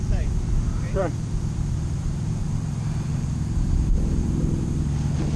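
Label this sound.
engine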